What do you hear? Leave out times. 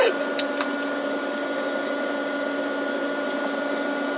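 Steady hum with a few fixed tones, like a room appliance running.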